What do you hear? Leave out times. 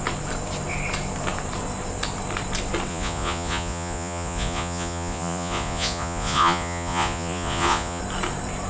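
Close, faint mouth sounds of eating fried rice vermicelli and fritters by hand: chewing, with scattered short smacks and clicks, over a steady background hum.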